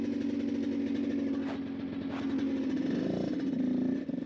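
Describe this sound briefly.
Cagiva Mito 125's single-cylinder two-stroke engine through an Arrow exhaust, heard from the rider's seat under way.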